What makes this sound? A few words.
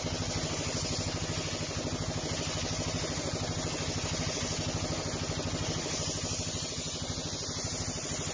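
spray gun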